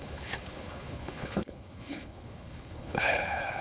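Mostly faint background with a single click about halfway through; in the last second, hydraulic oil starts pouring from a jug into a funnel, a faint steady flow.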